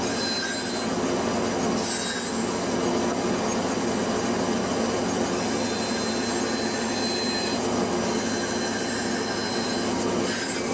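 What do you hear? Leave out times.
Bandsaw running steadily while cutting through plywood.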